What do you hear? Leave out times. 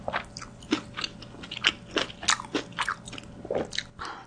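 Close-miked eating of Chapagetti jjajang ramyun: steady wet chewing with many small mouth clicks.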